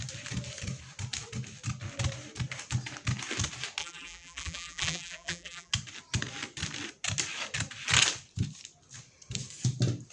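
Scissors snipping through stiff brown pattern paper in a run of short cuts, with the paper crinkling as it is handled. A louder rustle comes near the end.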